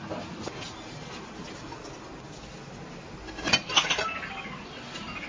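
Knife and chopsticks clicking and scraping on a ceramic plate, with a short cluster of sharp clicks about three and a half seconds in, over quiet room tone.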